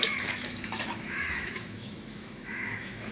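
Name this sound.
water pouring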